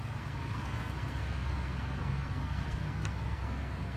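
A pickup truck's engine running with a low, steady rumble as it drives slowly past close by.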